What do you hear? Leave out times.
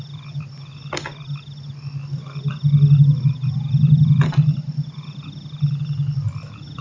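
A chorus of frogs calling steadily in the background.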